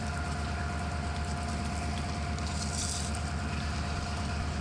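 Stopped train's locomotive engine idling: a steady low, throbbing rumble with a thin steady whine over it. A short hiss about three seconds in, from the fire extinguisher being sprayed.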